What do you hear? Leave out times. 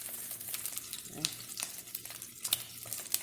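Small pieces of fat sizzling in hot rendered oil in a nonstick wok while a wooden spatula stirs and scrapes them, with frequent clicks of the spatula on the pan.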